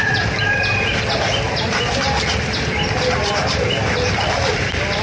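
Birds chirping repeatedly in the background over a low outdoor hiss, with a single sharp click near the end.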